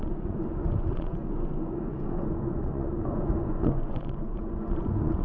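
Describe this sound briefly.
Steady rumble of wind and road noise on a camera riding a moving bicycle along a paved street, with a constant low hum and a few sharp clicks.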